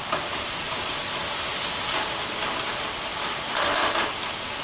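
Shredded cabbage and vegetables sizzling in a nonstick frying pan while a spatula stirs them. A few sharp scrapes and taps of the spatula against the pan come about three and a half seconds in.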